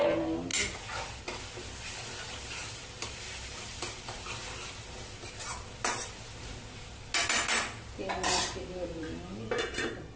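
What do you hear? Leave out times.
Onion-tomato masala sizzling in a black kadai while a metal spatula stirs the spices in, scraping and knocking against the pan.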